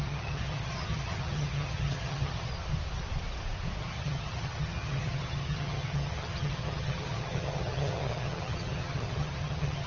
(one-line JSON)
{"title": "Tempelhofer Feld, Berlin, Deutschland - summer evening ambience", "date": "2019-08-05 19:55:00", "description": "early summer evening, a group of starlings in the distance\n(Sony PCM D50, DPA4060)", "latitude": "52.48", "longitude": "13.40", "altitude": "42", "timezone": "Europe/Berlin"}